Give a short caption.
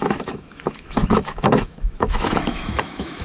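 Plastic water jug being handled and its spigot cap fitted: a string of irregular hollow knocks and clicks.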